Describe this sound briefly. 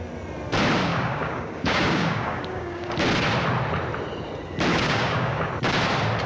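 Gunfire in a shootout: dozens of separate shots, each with a ringing echo.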